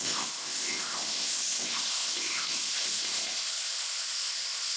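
Rice, potato chunks and green peas sizzling in hot oil in a metal kadhai while a metal spatula stirs them, scraping and clicking against the pan. The stirring stops a little past halfway and the steady sizzle carries on.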